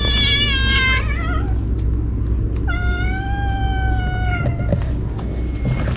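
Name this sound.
cat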